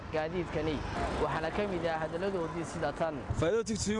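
A man talking, with street traffic, mostly passing motor vehicles, running behind his voice.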